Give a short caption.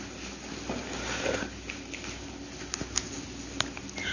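Cairn Terrier puppies playing in a wire pen: faint scuffling and a few light clicks.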